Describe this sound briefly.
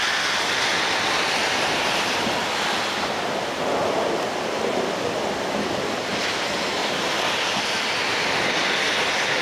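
An outdoor warning siren winds up in pitch.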